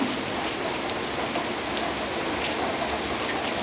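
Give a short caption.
Steady rain falling on the leaves of a fig tree and surrounding vine foliage, a continuous patter with many individual drops ticking through it.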